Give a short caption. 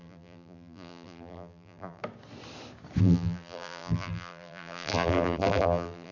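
Metal bar clamps and their plastic jaws being handled and set around a small glued-up mitred wooden box on a workbench: scattered knocks and clatter of clamp parts against wood.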